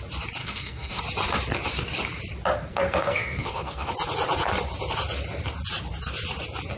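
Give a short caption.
Crayon rubbing back and forth over paper as a large area is coloured in: a faint, steady, scratchy rasp.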